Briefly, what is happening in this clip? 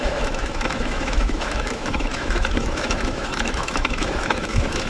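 Mountain bike being ridden over rough ground: tyre noise, with the chain and frame clicking and rattling and irregular low knocks as it goes over bumps.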